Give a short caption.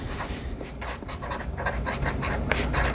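Sharpie felt-tip marker writing a phrase on a board.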